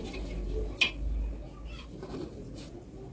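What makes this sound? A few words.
craft knife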